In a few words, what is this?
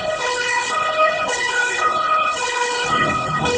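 siren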